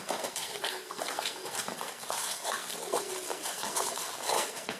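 Irregular clicks and light knocks from small spinning reels being handled and set down on a cloth-covered bench, the loudest about four and a half seconds in.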